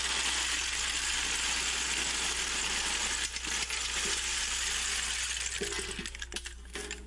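Masses of snail shells clattering against each other and the metal basin as hands scoop and stir them, a dense rattle of many small clicks that thins to scattered clicks near the end.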